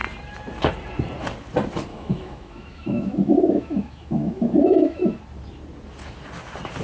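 Racing pigeons cooing in two low bouts of about a second each, about three and four and a half seconds in, with faint clicks between.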